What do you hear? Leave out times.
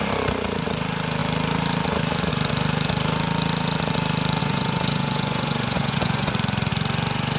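Briggs & Stratton 318 cc single-cylinder air-cooled engine running, its speed changed by hand at the carburettor linkage.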